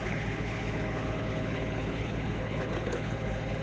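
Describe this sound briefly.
John Deere 2520 compact tractor's diesel engine running steadily while it powers the Mazzotti backhoe's hydraulics digging a trench.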